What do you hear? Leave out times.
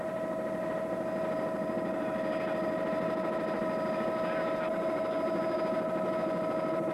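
Helicopter hovering close by.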